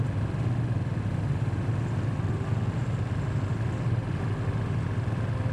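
Several police patrol motorcycles riding along at low speed, their engines running as a steady, loud low drone.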